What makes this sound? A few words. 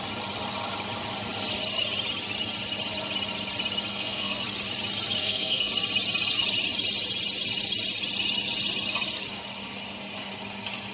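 extruder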